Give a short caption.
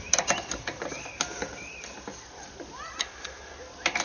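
Scattered metallic clicks and taps of a wrench tightening two M6 nuts on an engine mounting, with a few faint high chirps in the background.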